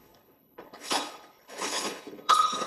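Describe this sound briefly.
Kitchen dishes and utensils being handled.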